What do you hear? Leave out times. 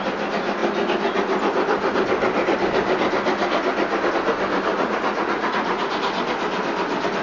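Steam locomotive working, its exhaust beating in a rapid, even rhythm with hiss.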